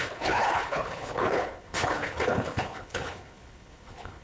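Cardboard panels being picked up and handled: rustling and scraping for about three seconds, then quieter.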